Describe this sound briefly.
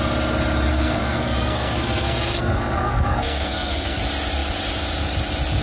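Compressed-air spray gun hissing as it sprays coating onto a car's rear fender flare.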